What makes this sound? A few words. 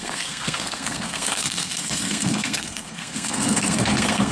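leaves rustling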